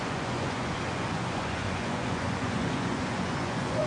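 Steady outdoor background noise with no single source. About four seconds in there is one brief squeak that rises and falls.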